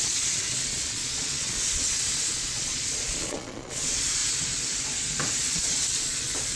Sound effects > Objects / House appliances
MACHAppl-Samsung Galaxy Smartphone, MCU Wagner SteamCleaner, Cleaning Floor Nicholas Judy TDC
A Wagner SteamCleaner cleaning the floor.